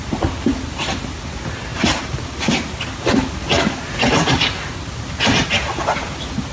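A small puppy's paws scrabbling at a bed's cotton duvet as it jumps up against the bed edge: faint, short scratchy rustles, a dozen or so in quick irregular runs.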